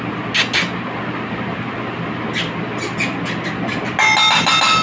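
Rose-ringed parakeet knocking and rattling a small plastic bowl against a stone floor with its beak: two sharp knocks about half a second in, a few light taps, then a quick clattering run of about five knocks with a short ringing clink near the end.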